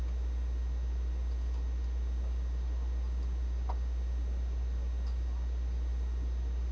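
A steady low-pitched hum with an even hiss over it, unchanging throughout, and a faint brief squeak about three and a half seconds in.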